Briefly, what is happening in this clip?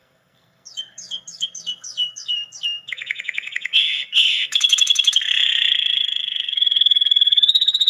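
Caged hybrid canary singing: scattered short chirps and whistled notes.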